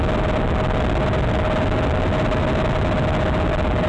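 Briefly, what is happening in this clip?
FPV quadcopter's motors in steady cruising flight: a constant whine over loud, rushing wind noise, heard through the narrow, hissy audio of the analog video link.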